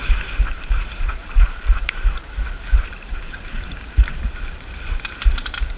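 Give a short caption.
Heavy, irregular thumps of running.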